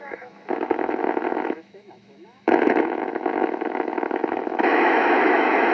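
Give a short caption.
A Yaesu FT-1802 transceiver's speaker plays received audio, static hiss and radio voices, in bursts that cut in and out abruptly.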